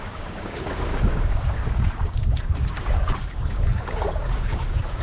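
Wind buffeting the microphone in uneven gusts, with light splashing of water.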